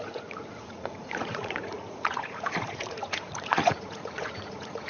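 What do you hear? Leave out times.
Kayak paddle strokes.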